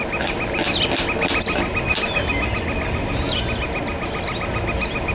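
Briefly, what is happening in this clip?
Knife chopping a red onion on a cutting board: quick runs of sharp taps with pauses between them. Birds chirp and trill faintly in the background.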